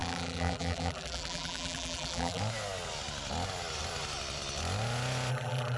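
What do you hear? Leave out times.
Chainsaw idling low.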